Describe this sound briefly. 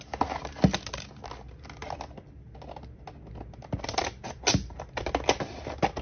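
Stiff plastic blister packaging clicking and crackling as it is handled and snipped with scissors.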